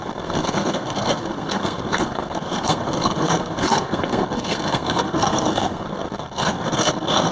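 Sublimation transfer paper being peeled off a heat-pressed stainless steel bottle after printing: a string of faint, short, irregular paper crackles.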